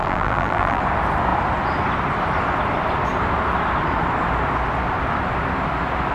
In Sichtweite der A5 dieselbige aufgenommen. Dazwischen liebliches Vogelkonzert.
Ötigheim, Germany, 9 May 2019, 09:07